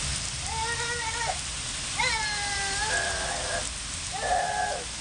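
Water from a garden hose spraying and pattering down like rain, with a toddler's high voice calling out about four times over it, short calls under a second each, one with a falling pitch.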